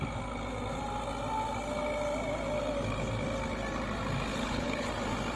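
Caterpillar 424B backhoe loader's diesel engine running steadily as the machine drives forward pushing soil with its lowered front bucket, growing slightly louder as it comes closer.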